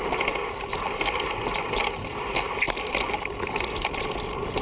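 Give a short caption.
Mountain bike riding noise on a dirt trail: wind rushing over the onboard camera's microphone, with the tyres and bike rattling over the rough ground.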